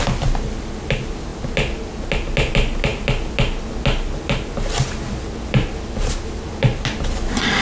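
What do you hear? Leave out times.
Pen stylus tapping and clicking against a tablet screen while handwriting.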